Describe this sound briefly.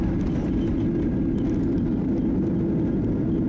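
Landing of a Boeing 737-800 heard from inside the cabin.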